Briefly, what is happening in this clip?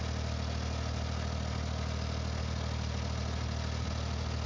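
1967 Ford 2000 tractor's three-cylinder engine idling steadily at an even speed.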